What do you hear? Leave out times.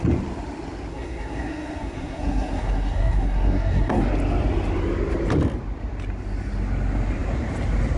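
Rear cargo doors of a 2019 VW Crafter van being closed: a sharp click.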